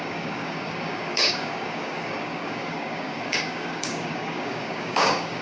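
Sharp hand contacts from sign language, as the hands strike together or against the body: four quick slaps, the faintest about two thirds in and the loudest near the end, over a low steady hiss.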